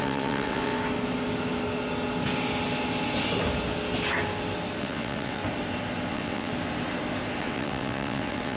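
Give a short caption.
CNC servo turret punch press running: a steady hum with a few held tones.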